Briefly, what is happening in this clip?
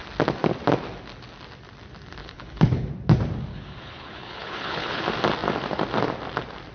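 Aerial fireworks shells bursting.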